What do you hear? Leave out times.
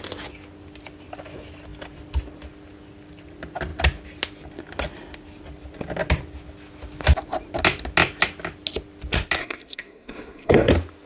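Metal parts of a Bosch GSH 11 E demolition hammer's front end being handled and fitted together by hand: scattered clicks, taps and clinks, with a few louder knocks, some of which ring briefly. A faint steady hum runs underneath.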